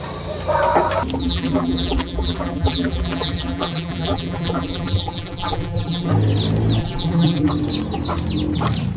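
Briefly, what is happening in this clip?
Chickens: a constant, rapid run of short high peeping chirps.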